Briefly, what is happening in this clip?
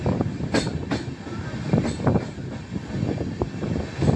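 Train running, its wheels clattering with irregular knocks over a steady rumble, heard from aboard a passenger coach.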